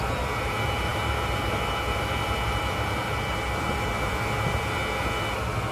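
Hairdryer blower running on high, forcing air through a steel pipe into a coal-fired bucket forge: a steady hum and rush of air, with a faint high whine that drops away near the end.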